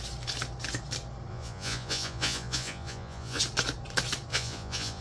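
A deck of tarot cards being shuffled by hand: a run of quick, irregular clicks of card against card.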